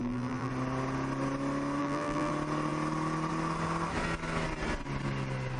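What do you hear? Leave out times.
The Opel Speedster's 2.2-litre four-cylinder engine, heard from inside the open cockpit, pulling hard on track.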